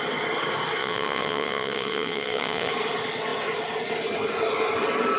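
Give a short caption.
Sawmill band saw running, a steady mechanical hum with a high whine from the spinning band wheel and blade.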